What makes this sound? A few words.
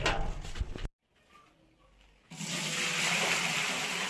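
pouring water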